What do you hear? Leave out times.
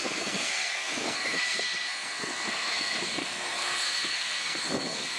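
Twin turbofan jet engines of a Boeing 757-200 running at taxi power, a loud steady jet whine over a broad rush.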